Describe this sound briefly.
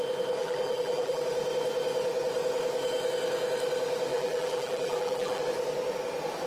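Radio-controlled Caterpillar 385C scale excavator's motors whining steadily as it moves on its tracks.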